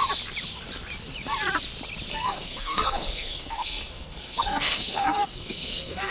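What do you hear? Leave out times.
A flock of ducklings peeping.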